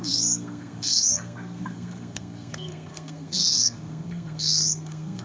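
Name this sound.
bushchat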